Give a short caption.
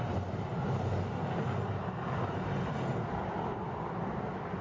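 Los Angeles Metro light rail train passing at street level: a steady loud rumble of wheels on rails and running gear, mixed with city street noise.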